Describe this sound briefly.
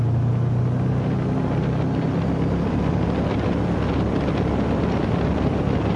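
UTV engine running while driving on a trail.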